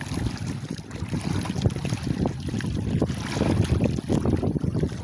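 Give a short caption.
Wind rumbling and buffeting on the microphone over the wash of choppy sea water around a small boat, uneven and without any engine note.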